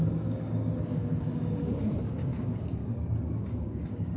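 Electric bus under way, heard from inside the cabin: a steady low rumble of tyres and running gear with a faint electric motor hum over it.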